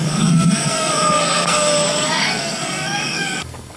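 Whine of an electric RC plane's brushless motor and four-blade propeller in flight, its pitch drifting slowly up and down with throttle and distance. It stops abruptly about three and a half seconds in.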